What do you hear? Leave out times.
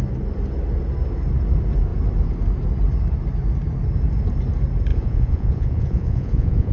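Car driving, with a steady low engine hum and tyre rumble. The engine note shifts up and down a few times as the car slows and speeds up, and there are light rattles and clicks throughout.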